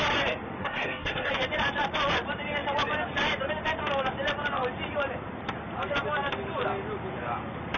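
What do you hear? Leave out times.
Raised, indistinct voices and frequent sharp knocks and bumps over the steady rumble of a moving bus, picked up by the bus's low-quality security-camera microphone; the knocks come from the camera being jostled and handled.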